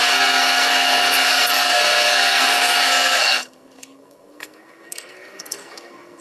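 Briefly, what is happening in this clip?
Milling machine spindle running as a drill bit bores into a small metal slug, a steady hum with several even tones.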